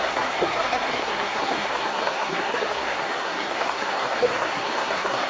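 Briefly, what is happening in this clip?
Mountain stream and spring water running steadily over rocks, a constant rushing.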